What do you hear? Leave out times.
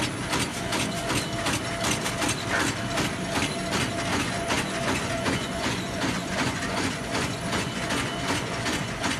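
Disposable polyethylene glove making machine running: a rapid, even mechanical clatter with a steady hum underneath.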